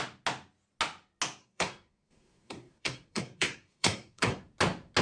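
Hammer driving drywall nails through the thin steel flange of a corner bead: about a dozen sharp strikes, two to three a second, with a short pause about two seconds in.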